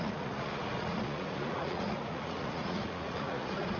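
Diesel engine of an International hot farm pulling tractor running steadily at a low idle after its pull.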